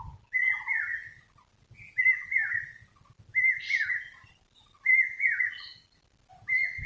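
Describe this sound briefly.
A bird calling faintly in the background.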